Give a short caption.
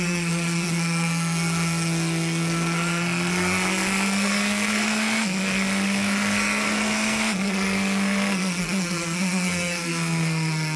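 Praga R1T racing prototype's engine heard from the cockpit at racing speed, its pitch climbing under acceleration and jumping in sudden steps at each gear change, up and down through the gears, over steady wind and road noise.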